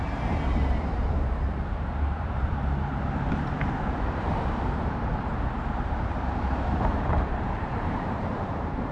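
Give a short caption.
Passing road traffic on a busy city avenue.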